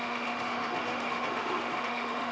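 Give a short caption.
Metal lathe running at a steady speed with a workpiece spinning in the chuck: a constant low hum under an even whirr that does not change.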